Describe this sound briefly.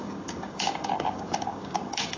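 Typing.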